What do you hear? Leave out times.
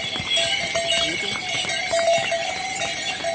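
Bells on pack mules' harnesses ringing in short repeated jingles, with hooves clopping on a stone-paved trail.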